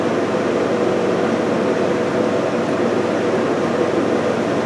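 Steady mechanical whir with a faint hum, even and unbroken, like a fan running.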